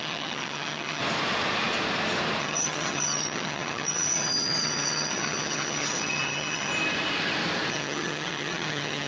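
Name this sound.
road traffic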